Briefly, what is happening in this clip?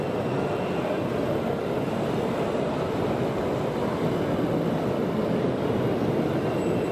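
A steady, even rumble of background noise from a large, busy exhibition hall, with no distinct events standing out.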